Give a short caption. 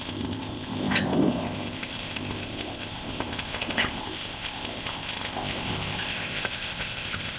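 Egg and Chinese chives stir-frying in a cast iron wok: a steady sizzle, with a metal spatula scraping and clacking against the pan.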